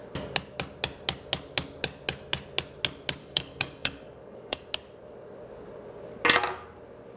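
Brass hammer tapping a steel punch to drive the handle pivot pin out of a DoAll drill press's power down feed, a quick even run of sharp metallic taps at about four a second. Two more taps follow, then one louder, rougher knock near the end.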